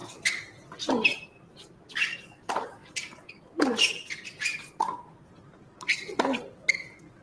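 Tennis rally on a hard court: crisp racket strikes and ball bounces about every second, with short high squeaks of shoes on the court between them. The hits stop shortly before the end.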